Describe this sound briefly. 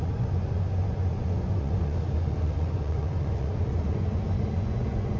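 Volvo B7TL double-decker bus engine running under way, heard from inside the passenger saloon as a steady low drone with road noise.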